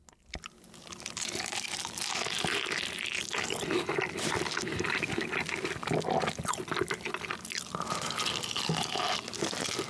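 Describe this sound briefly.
Close-miked biting and chewing of red-sauced fried chicken wings (BHC Red King).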